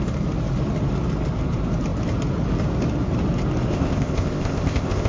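2020 Mahindra Thar driving at highway speed, heard from inside the cabin: a loud, steady rumble of engine, tyre and wind noise.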